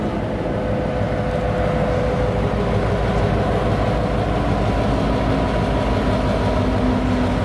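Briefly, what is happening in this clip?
EMD GP38-2 diesel locomotive's engine working steadily as it moves a cut of covered hoppers, a deep continuous rumble mixed with rail-car wheel noise.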